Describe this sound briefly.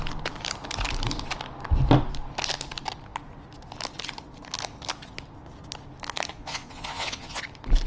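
Foil wrapper of a Digimon Card Game booster pack crinkling as it is handled and cut open with scissors, in many short sharp crackles.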